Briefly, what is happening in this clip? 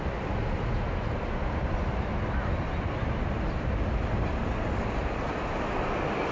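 Large car carrier passing close by.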